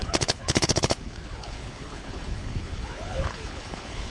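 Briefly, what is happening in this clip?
Paintball markers firing in rapid strings of shots.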